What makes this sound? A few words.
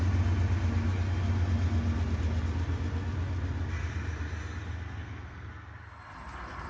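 model train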